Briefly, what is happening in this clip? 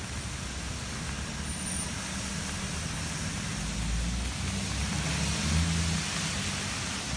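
City street traffic on wet roads.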